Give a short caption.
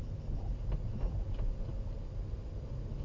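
Mercedes-Benz W212 E-Class driving slowly, heard from inside the cabin: a steady low rumble of engine and tyre noise, with a faint tone that rises and falls with the car's speed.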